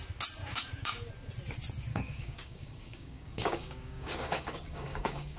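Hammer striking small steel exhaust parts: about three sharp, ringing metal strikes a second for the first second, one more strike about two seconds in, then scattered lighter clinks of steel pieces being handled.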